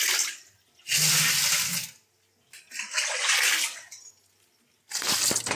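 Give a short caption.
Water from a hose splashing onto a heap of nixtamal (lime-cooked corn) on a wire-mesh washing screen, rinsing off the lime. It comes in four stretches that start and stop abruptly, with short silences between.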